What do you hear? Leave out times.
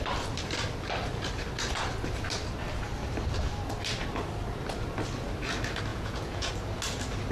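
Scissors snipping through thin empty plastic water bottles, two people cutting at once, each snip a crisp click.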